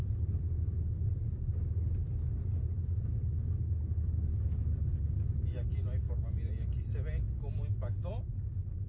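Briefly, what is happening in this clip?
Steady low rumble of a car driving on a paved road, heard from inside the cabin.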